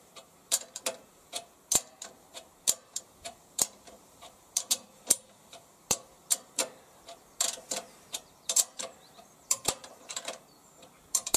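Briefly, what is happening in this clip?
Ratcheting ring spanner clicking in short, irregular runs as a 13 mm nut is tightened, its pawl ticking on each back-swing.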